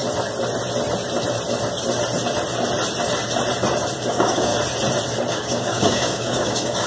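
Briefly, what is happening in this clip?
Electrolux LT15F top-load washing machine agitating a full tub of clothes in water.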